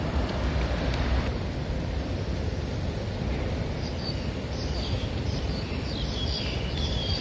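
Steady low rumble of wind and city background; about halfway through, small birds start chirping in quick, high, repeated calls.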